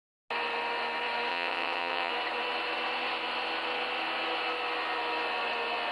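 Single-seater Grand Prix racing car engine running at high revs, heard onboard close to the engine with wind and road noise. It cuts in suddenly about half a second in and holds a steady pitch.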